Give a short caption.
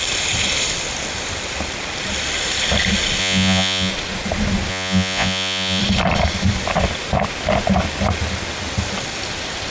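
Underwater sound through a GoPro housing lying on a pebble seabed.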